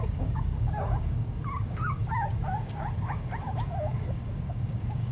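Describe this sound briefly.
Young Basenji puppies, about three and a half weeks old, squeaking and whimpering in many short, quick high calls.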